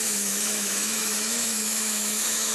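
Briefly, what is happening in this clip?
A John Deere pro stock pulling tractor's turbocharged diesel engine held at full throttle while it drags the weight-transfer sled.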